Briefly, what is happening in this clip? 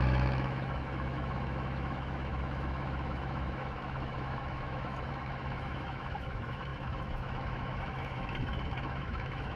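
Zetor 7011's 3.6-litre four-cylinder diesel engine running steadily as the tractor drives.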